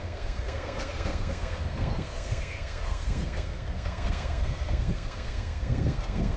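Loaded covered hopper cars of a grain train rolling past: a steady low rumble of steel wheels on the rail, with repeated clacks and thumps from the wheels, more of them near the end.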